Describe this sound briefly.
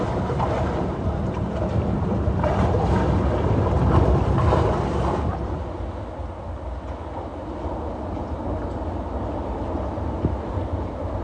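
Motor cruiser passing close by: a low engine rumble.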